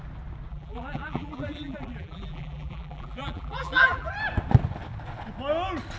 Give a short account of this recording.
soccer area behind the Kalkberg, an artificial hill created out of the waste of a chemical plant. youngsters playing, monday evening. (tech: Olympus LS5, Primo EM172)